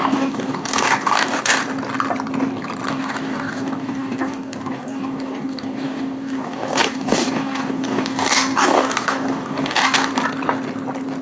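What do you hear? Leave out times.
Panipuri eating: crisp hollow puri shells being cracked open, dipped into cups of spiced water and bitten and chewed, giving irregular crackly crunches scattered throughout. A steady low hum runs underneath.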